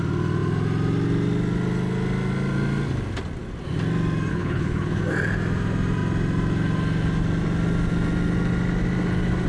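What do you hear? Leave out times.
Cruiser motorcycle engine pulling away and accelerating, its pitch rising.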